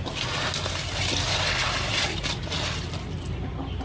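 Hands rummaging through crushed ice and cut blue crab pieces in a steel bowl: ice rattling and crunching, with scattered sharp clicks.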